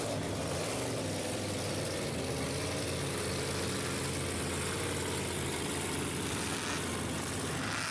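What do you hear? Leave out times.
Engines of several lifted mud trucks idling and running at low speed, a deep steady rumble whose pitch wavers a little as they are throttled.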